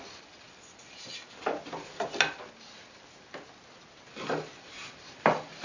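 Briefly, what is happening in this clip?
Hand-tool strokes shaving wood at a workbench, each stroke a short scraping rasp.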